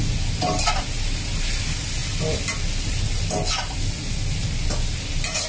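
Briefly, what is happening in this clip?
Cauliflower florets sizzling in hot oil in a nonstick frying pan as they are stir-fried with a spatula.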